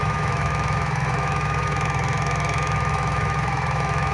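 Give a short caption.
Super 8 film projector running: a steady mechanical whirr with a thin whine that wavers slightly in pitch.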